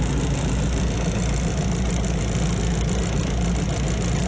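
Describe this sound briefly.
John Deere 6420L tractor's four-cylinder turbodiesel idling steadily, heard from inside the cab.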